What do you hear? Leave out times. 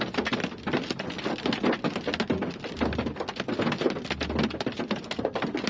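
Heavy rain striking the car's windshield and roof in a dense, irregular tapping.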